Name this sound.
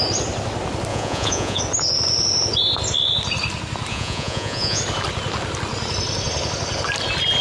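bird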